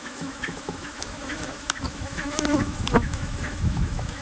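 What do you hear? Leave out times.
A honeybee colony buzzing steadily around an opened hive, with scattered clicks and knocks from the frames being handled.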